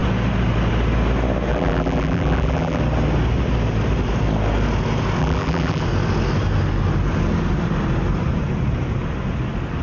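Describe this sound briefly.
Busy city street traffic heard from close among the vehicles: the engines of jeepneys, motorcycles and cars running steadily alongside.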